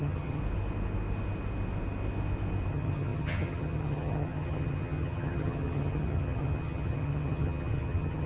Stadt-Mitte, Düsseldorf, Deutschland - Düsseldorf, Schauspielhaus, big stage, audience space
Inside the theatre on the big stage of the house recording the ambience in the audience space. The sound of the room ventilation with regular click sounds from an alarm system. In the background sounds from a rehearsal in the foyer of the house and some doors being closed on the stage.
This recording is part of the intermedia sound art exhibition project - sonic states
soundmap nrw -topographic field recordings, social ambiences and art places
Düsseldorf, Germany, 15 December 2012